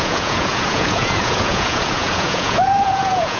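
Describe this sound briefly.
Steady, loud rush of river rapids pouring over boulders and splashing around a man sitting in the current.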